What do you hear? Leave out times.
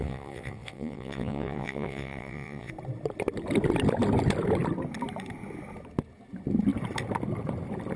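Scuba diver breathing through a regulator, heard through an underwater camera housing.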